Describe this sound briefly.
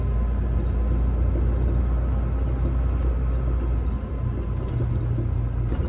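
Tokyu city bus under way, heard from inside the cabin: a steady low rumble with the engine note rising as the bus accelerates and falling back at each gear change, several times over.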